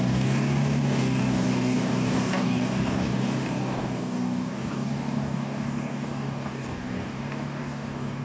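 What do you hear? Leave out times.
2008 Toyota Tacoma 4x4 pickup driving on a dirt road.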